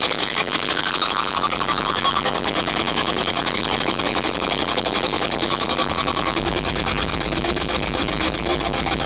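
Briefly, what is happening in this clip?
Loud live rock band, drums and electric guitar, heard from the crowd as a dense, unbroken wall of sound.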